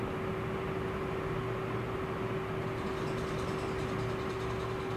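A steady machine hum with one constant mid-pitched tone over a low drone, level throughout. Under it, faint rustling of the kite's paper sheet as it is cut with scissors and the cut strip is lifted away, a little more noticeable in the second half.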